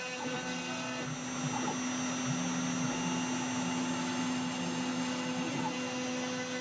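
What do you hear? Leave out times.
CNC router spindle running at 20,000 rpm with a 2 mm diamond-cut carbide end mill, milling 2 mm FR4 glass-fibre board.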